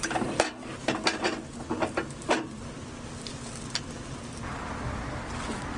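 Sharp metal clicks and clanks of bungeoppang (fish-shaped bread) molds being opened, closed and turned. The batter sizzles on the hot molds, with a steady hiss in the middle stretch.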